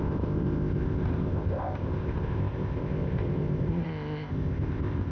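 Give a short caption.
Sport motorcycle riding at low speed through town, its engine running steadily under a loud rush of wind over the microphone.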